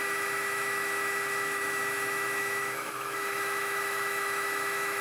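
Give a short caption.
Metal lathe running steadily with a high-pitched gear whine.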